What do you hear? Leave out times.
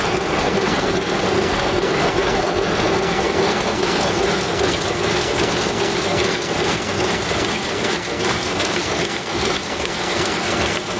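Automatic cartoning machine for blister bottles running: a steady mechanical clatter of rapid, even clicks with a constant hum under it.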